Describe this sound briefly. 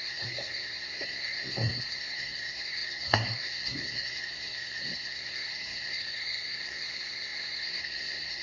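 A steady insect chorus: a high, continuous chirring with a fast even pulse.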